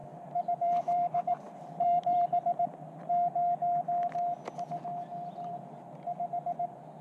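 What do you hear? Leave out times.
Morse code (CW) from a portable ham radio transceiver: a single mid-pitched tone keyed on and off in dots and dashes over steady receiver hiss, with a few sharp clicks along the way.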